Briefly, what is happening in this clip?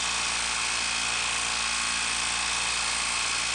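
Hilti 12-volt quarter-inch hex impact driver hammering steadily without a break, driving a lag screw through an impact socket into solid end-grain wood with no pilot hole, so the tool impacts under heavy load for the whole run.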